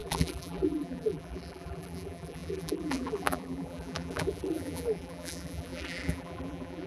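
A dove cooing: three low, falling coo phrases, with a few faint clicks between them.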